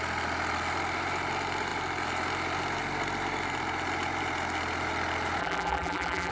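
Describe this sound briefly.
Deutz-Fahr Agromaxx 50 hp tractor's diesel engine running steadily while pulling a rotavator through the field. It grows gradually louder as the tractor comes closer.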